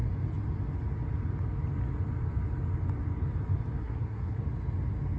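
FASCO Great Room ceiling fan running steadily: a low rumble with a faint, even motor hum above it.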